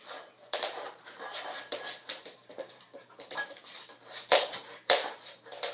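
A measuring cup clattering and scraping on a laminate floor as an Alaskan Malamute puppy chews it and knocks it about: irregular clicks and knocks, the two sharpest about four and a half and five seconds in.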